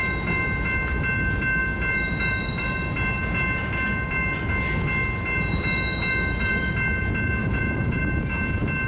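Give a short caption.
Freight cars rolling past on the track: a steady rumble of wheels on rail, with several steady high-pitched tones held over it.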